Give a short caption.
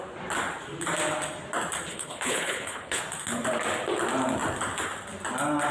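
Table tennis rally: a celluloid-type ping-pong ball struck back and forth by rubber-faced paddles and bouncing on a Yinhe table, a quick run of sharp clicks and knocks.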